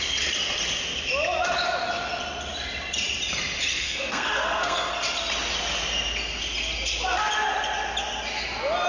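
Badminton doubles rally in a large echoing hall: sharp racket strikes on the shuttlecock at irregular intervals, with shoes squeaking on the court. Voices call out several times, each call held for about half a second to a second.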